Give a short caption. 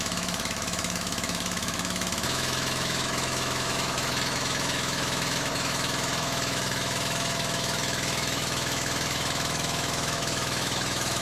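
Small military-surplus Farymann diesel engine running.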